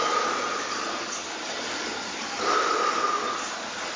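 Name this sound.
breathing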